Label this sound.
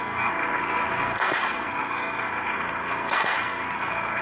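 nail gun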